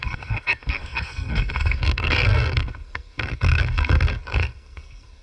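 Wind buffeting an action camera's microphone in irregular gusts, mixed with scrapes and knocks from the camera pole being handled.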